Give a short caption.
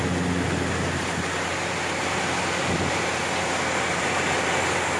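The GE H80 turboprop engine and propeller of a DHC-3 Turbine Otter seaplane running steadily in flight, heard inside the cockpit as a loud, even drone with a low hum.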